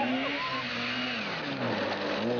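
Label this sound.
rally car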